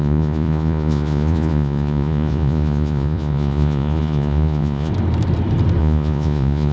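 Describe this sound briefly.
Steady road and engine noise of a car travelling at highway speed, heard from inside the cabin.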